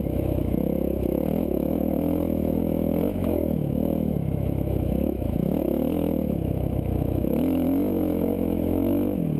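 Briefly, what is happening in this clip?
Dirt bike engine running under load, its pitch rising and falling again and again as the throttle is opened and closed on a rough trail.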